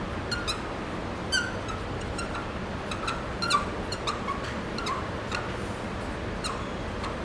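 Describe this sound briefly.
Writing on a board: irregular short squeaks and ticks as the strokes are drawn, over steady room noise.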